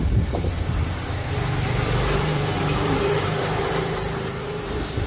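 A low, engine-like hum with a rushing noise that builds about one and a half seconds in and eases off near the end, like a motor vehicle going by. A few soft low bumps at the start.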